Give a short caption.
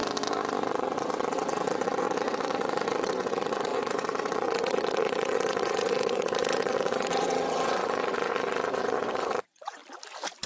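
Long-tail racing boat's engine running flat out at a steady high pitch.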